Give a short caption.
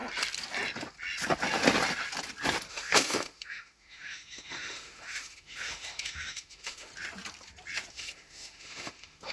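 Dry sticks, bark and leaves rustling and clattering as a pile of firewood is rummaged through.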